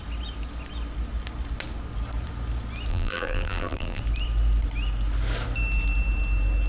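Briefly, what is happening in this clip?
Onions being peeled and handled with a knife and rinsed in a metal pot: scattered light clicks and knocks over a steady low rumble.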